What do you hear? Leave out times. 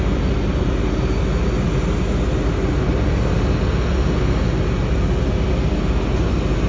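Loud, steady jet aircraft noise with a low rumble.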